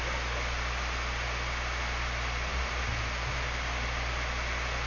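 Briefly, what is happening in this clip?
Steady, even hiss with a low hum underneath, unchanging throughout.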